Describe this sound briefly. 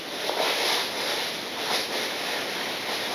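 Model railway train running on the layout's track: a steady rattling rush with irregular louder clicks.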